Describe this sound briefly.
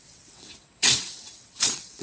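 A hand tool chopping at cassava stems.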